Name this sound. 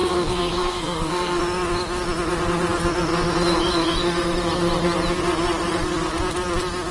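bee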